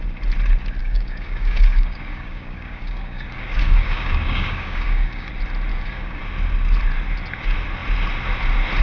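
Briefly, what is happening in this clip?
Wind rumbling and buffeting on a helmet camera's microphone during a fast mountain-bike descent, rising and falling in gusts, with the bike's tyres and frame rattling over loose rock.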